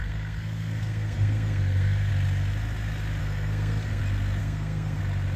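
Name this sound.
engine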